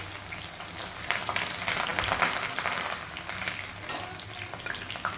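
Chopped onions sizzling in hot oil in an aluminium kadhai, a steady frying hiss with many small pops.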